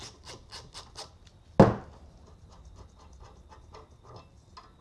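Ratchet clicking in quick, even strokes, about five a second, as the 12 mm shock mounting bolt is loosened. A single sharp knock comes a little under two seconds in, followed by lighter, quicker ticking.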